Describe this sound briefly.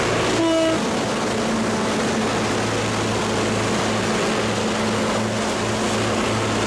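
Triple-headed CC 202 diesel locomotives hauling a loaded coal train, their engines running with a steady low drone.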